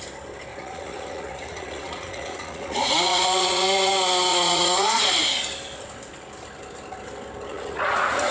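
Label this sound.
chainsaw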